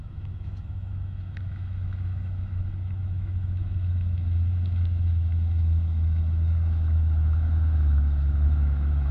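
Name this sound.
truck engine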